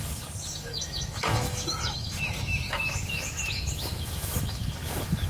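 A single sharp clank with a short ring about one and a half seconds in, from hand work on the steel axle gearbox and drive shaft of a diesel power unit being fitted. Birds chirp through the middle, over a low rumble.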